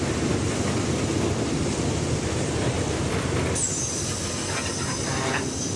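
Loaded railway ballast hopper wagons rolling slowly past with a steady low rumble. Nearly three and a half seconds in, a high metallic wheel squeal starts suddenly, dips a little in pitch and holds for about two seconds.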